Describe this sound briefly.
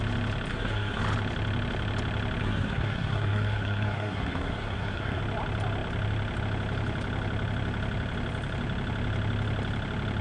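Steady engine-like hum with a low drone, running without a break.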